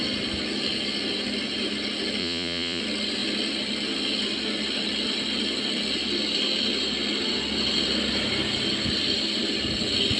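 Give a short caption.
Cotton candy machine running, its spinning head giving a steady mechanical whir while cotton candy is wound onto a stick.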